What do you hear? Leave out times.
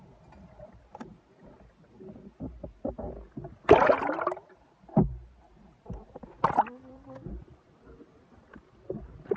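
Underwater sound picked up by a camera mounted on a wooden speargun: irregular muffled knocks, clicks and gurgles of water as the gun is moved and handled.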